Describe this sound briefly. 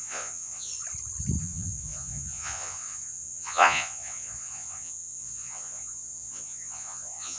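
Water splashing and sloshing in irregular bursts as a person wades and swims through fast-flowing muddy floodwater.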